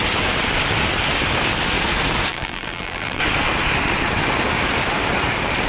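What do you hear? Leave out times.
Small motorised corn sheller running and stripping dried corn cobs, making a steady, dense noise.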